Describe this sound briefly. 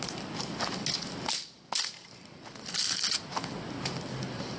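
Scattered crackles and snaps from a small campfire and from dry twigs and leaf litter crunching underfoot.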